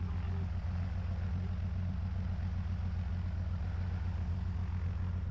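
Piston engine and propeller of a single-engine Cessna Skylane idling on the ground: a loud, steady low drone.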